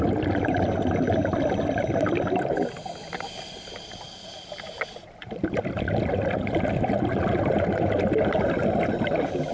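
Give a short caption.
Scuba diver breathing through a regulator underwater: a short hissing inhale.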